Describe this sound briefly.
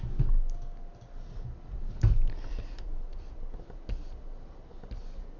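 Scattered light clicks and taps of computer keys and pointer input.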